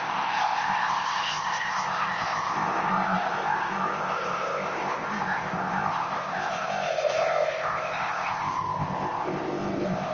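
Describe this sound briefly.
A pack of banger racing cars running hard around the oval, several engine notes rising and falling over one another, with tyres squealing as the cars slide through the corners.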